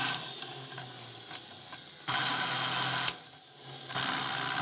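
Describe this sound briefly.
Electric motor of a restored 220-volt juicer blender running with a steady hum, getting briefly louder several times as its push-button speed switches are pressed.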